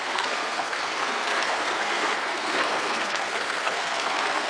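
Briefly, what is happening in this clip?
Shallow river water flowing and babbling over stones, a steady, even rush of water.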